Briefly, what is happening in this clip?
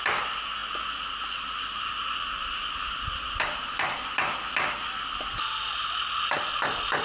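Wooden mallet striking a steel chisel as it cuts a mortise into a timber beam, in runs of rapid sharp blows with short pauses between them. A steady high chorus of calling animals runs underneath.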